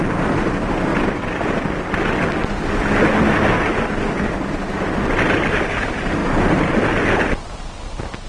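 Rushing wind and sea noise, surging and easing every second or two, that drops suddenly to a quieter hiss about seven seconds in.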